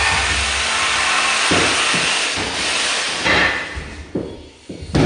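A loud, steady hiss that fades out about three and a half seconds in, with a few short knocks, the last and loudest near the end.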